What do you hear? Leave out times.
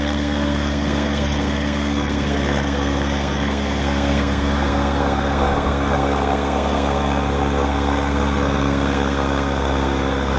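Airboat engine and air propeller running steadily under way, a loud continuous drone.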